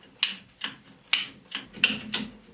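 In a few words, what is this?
pipe cutter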